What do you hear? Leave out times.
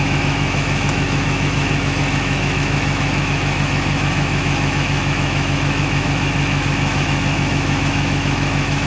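Steady low mechanical hum throughout.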